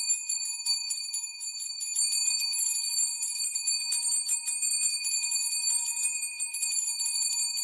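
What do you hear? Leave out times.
A handbell shaken rapidly.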